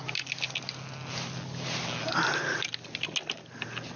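Light clicks and rattles of fishing gear being handled in a small boat, in two short clusters, with a brief squeak a little after halfway, over a steady low hum.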